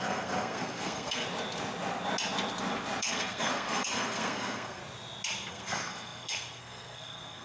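Hammer blows during suspension repair: about eight sharp strikes at irregular intervals, the last three after a short pause.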